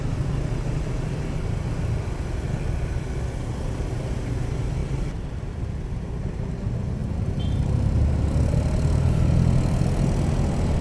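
Onboard motorcycle engine running in slow traffic, a steady low rumble with road noise that grows louder a little past the middle as the bike speeds up.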